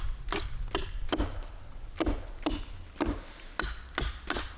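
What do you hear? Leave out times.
Small hatchet chopping a point onto a wooden stake held upright against a log.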